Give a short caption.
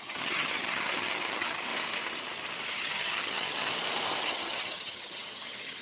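Battery-powered Plarail (Tomy Trackmaster) toy trains running on plastic track: a steady whirring, rattling clatter of small geared motors and wheels with dense fine clicking.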